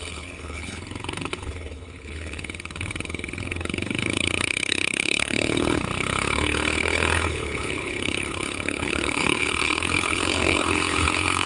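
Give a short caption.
Vintage 500 cc motocross motorcycle engine, heard from the bike itself as it is ridden hard round a dirt track.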